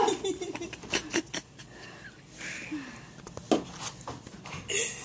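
A person's short cry with falling pitch, followed by scattered knocks and thumps and a few brief vocal noises.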